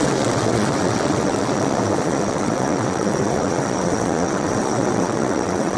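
A large prayer congregation held in prostration: a steady, soft mass of rustling and hushed murmuring in a big room, with a faint high steady tone.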